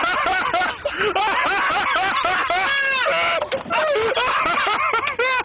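Hard, loud laughter in quick repeated bursts, with one longer high-pitched laugh about three seconds in.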